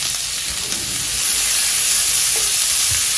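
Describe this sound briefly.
Chopped onions sizzling in foaming butter and bacon fat in a cast-iron skillet as metal tongs stir them, with a few clicks of the tongs against the pan.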